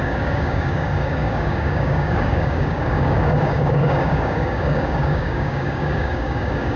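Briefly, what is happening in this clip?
Onboard running sound of a TWR 70-000 series electric train, heard inside the passenger car: a steady rumble of wheels and running gear on the rails.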